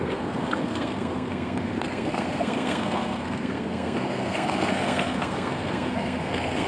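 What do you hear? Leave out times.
Waves rolling in and washing over the rocks at the water's edge.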